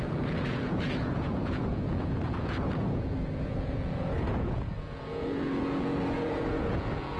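Yamaha 250 V6 outboard running the Bulls Bay 2400 bay boat at speed, with rushing wind and water. There is a brief dip in level about four and a half seconds in, after which the engine hum is higher-pitched.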